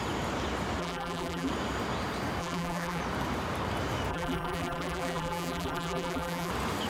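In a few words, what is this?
outdoor ambience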